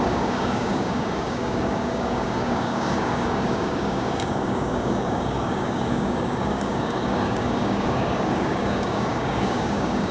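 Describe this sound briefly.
Jet aircraft engine noise at an airport: a steady rush with a low steady hum underneath.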